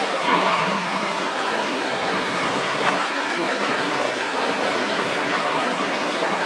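Shallow creek water running steadily over rocks, a continuous rush of flowing water. A single short click sounds about two and a half seconds in.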